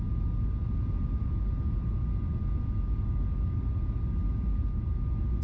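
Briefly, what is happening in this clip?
Airliner cabin noise on final approach: a steady rumble of engines and airflow, with a thin steady whine above it.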